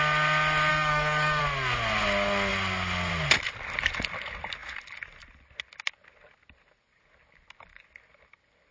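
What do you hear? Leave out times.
Electric motor and propeller of a Dynam Hawk Sky RC plane, heard from its onboard camera, whining at a nearly constant pitch.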